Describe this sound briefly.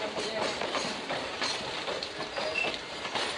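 Wheels of a moving Indian Railways passenger train clattering over rail joints and points, heard loud through an open coach doorway.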